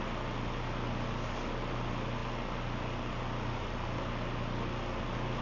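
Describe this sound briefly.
Steady whirring room noise with a low hum.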